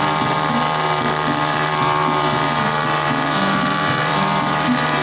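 3D-printed PET-G vibratory tumbler running on its DC motor, its bowl of sandblasting sand shaking: a steady buzzing hum with a hiss over it.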